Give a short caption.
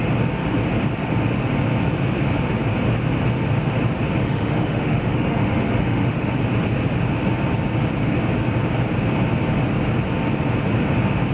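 Steady cabin noise of an airliner descending on approach: jet engine and airflow rush heard from inside the cabin, even and unbroken, with a faint steady tone running through it.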